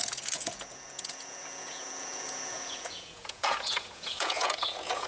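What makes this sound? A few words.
shredder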